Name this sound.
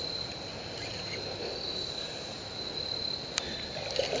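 crickets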